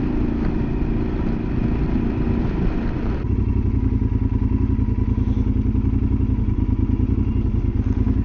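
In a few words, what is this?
motorcycle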